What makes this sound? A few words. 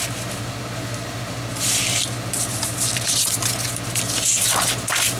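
paper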